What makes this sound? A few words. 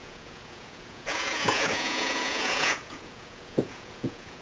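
cordless drill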